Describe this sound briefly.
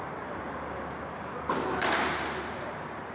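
A tennis ball struck by a racket on a first serve that turns out to be a fault.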